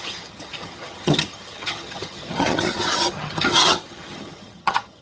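Metal cooking pot and steel bowl clanking and scraping as food is scooped out of the pot by hand: a sharp clank about a second in, scraping and rattling around the middle, and a short clank near the end.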